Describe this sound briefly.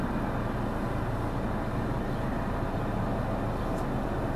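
A vehicle engine running steadily, a low even rumble with a faint hum in it.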